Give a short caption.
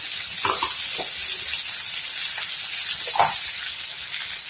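Cubed potatoes frying in oil and spice masala in a kadai, a soft, steady sizzle. A few faint clicks stand out.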